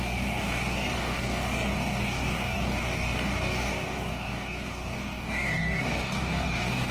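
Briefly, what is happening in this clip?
Bawoo BSL350EX skid steer loader's diesel engine running steadily while the machine works.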